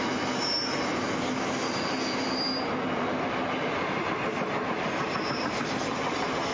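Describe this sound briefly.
Loaded container wagons of a freight train rolling past at steady speed: a continuous rumble of steel wheels on rail, with short high-pitched wheel squeals now and then.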